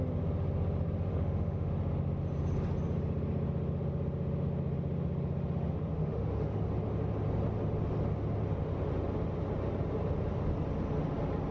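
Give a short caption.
Cummins L9 inline-six diesel and Allison six-speed automatic transmission of a New Flyer XD40 transit bus running, heard from inside the cabin near the rear: a steady drone with a layer of whine.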